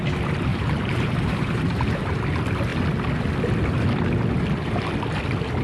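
Steady, distant low drone of several Air Tractor AT-802 Fire Boss single-engine turboprops flying low over the water.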